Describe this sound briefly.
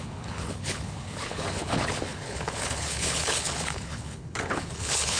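Metal knocks and clanks as a tyre is fitted back onto a field cultivator's wheel hub.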